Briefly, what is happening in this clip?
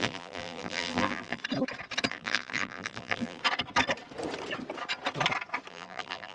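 Steel 2¼-inch exhaust pipe clanking and scraping against the underside of a pickup as it is worked into place by hand.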